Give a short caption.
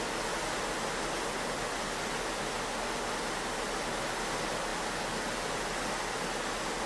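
Steady, even rush of churning water from a ship's wake behind the stern, with no change in level.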